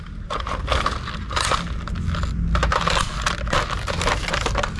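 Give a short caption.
Toy Dragunov SVD sniper rifle firing at targets: a dozen or so sharp shots at irregular intervals, a few of them much louder than the rest.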